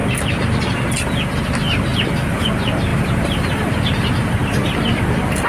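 Birds, likely backyard fowl, give short falling chirps again and again, with a few soft clicks in between.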